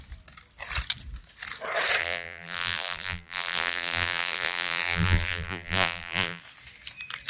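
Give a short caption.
Dry garlic leaves rustling and wood-chip mulch and soil crunching as garlic plants are handled and pulled up out of the bed, in irregular bouts with short pauses between.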